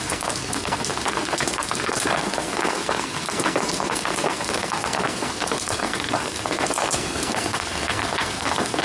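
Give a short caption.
Rain falling steadily, many separate drops pattering irregularly.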